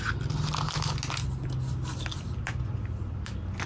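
Light crinkling of a clear plastic wrapper around a small toy being handled, with a few sharp clicks of hard plastic, as the toy is taken out of a plastic chocolate cup.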